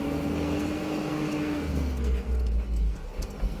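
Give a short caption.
Engine and road noise of a moving car heard from inside the cabin, with a heavy low rumble underneath.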